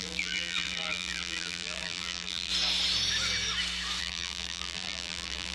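Birds chirping in quick short calls over a steady low hum, busiest in the first few seconds.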